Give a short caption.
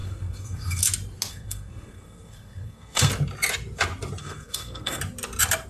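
Small hard plastic parts being handled and fitted inside an answering machine's opened plastic housing: irregular clicks, taps and knocks of plastic on plastic, some sharper than others, with short pauses between.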